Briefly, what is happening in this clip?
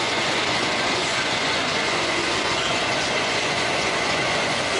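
Metal-spinning lathe running while a hand tool presses on the spinning aluminium pot to bend its rim over: a steady grinding noise with a faint high whine.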